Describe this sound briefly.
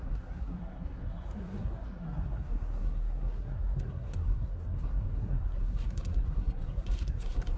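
Car driving on a city street.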